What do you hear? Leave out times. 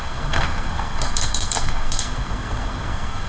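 Scattered sharp clicks of computer controls, about seven of them and some in quick pairs, over a faint steady low hum.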